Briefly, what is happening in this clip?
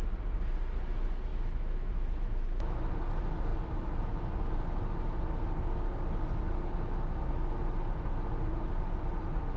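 Tire and wind noise inside a Toyota Prius Prime cabin, driving in EV mode so no engine is running: first at about 65 mph on Toyo Nano Energy tires.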